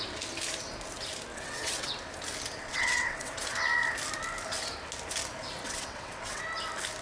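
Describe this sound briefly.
Birds calling, among them crows cawing a few times, over scattered short clicks.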